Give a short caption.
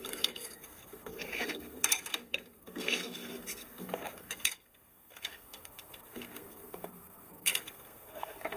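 Plastic model-kit sprues being handled and moved across a cutting mat: intermittent light clicks, clatters and rubbing as the parts trees knock together and slide.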